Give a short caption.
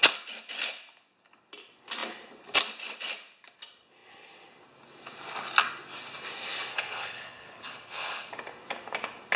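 Sharp clicks and knocks of a plastic engine air cleaner cover and tools being handled, with a cordless drill/driver running in short spells as the cover's screws are backed out.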